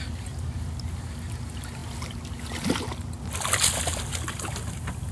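Hooked fish splashing at the water's surface beside the boat as it is reeled in, with a short burst of splashing about three seconds in. A steady low rumble runs underneath.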